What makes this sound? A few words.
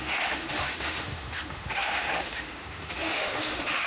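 shovel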